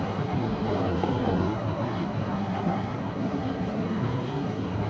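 Steady running noise inside the car of an E5-series Shinkansen travelling at speed: an even rumble of wheels and air.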